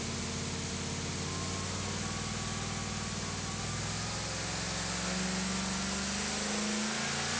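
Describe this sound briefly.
Whipple-supercharged LSX V8 on an engine dyno, fitted with the smaller 3 7/8-inch blower pulley for more boost: running steadily.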